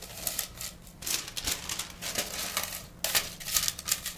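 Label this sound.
crinkling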